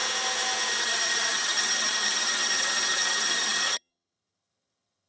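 Metal lathe running, a steady whir with a high whine, cutting off suddenly about three and a half seconds in.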